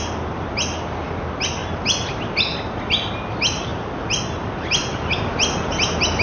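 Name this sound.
bird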